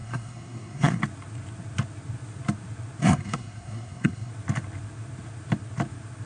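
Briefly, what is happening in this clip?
A great tit at the wooden entrance hole of a nest box, making faint, irregular taps and scratches on the wood.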